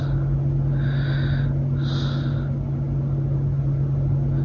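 A steady low hum of a running appliance or fan. Over it come three soft breaths of a person asleep in bed, about a second apart in the first half.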